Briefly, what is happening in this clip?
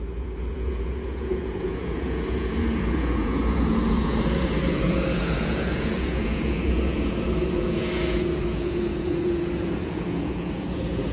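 Deutsche Bahn ICE high-speed train approaching and running past a station platform.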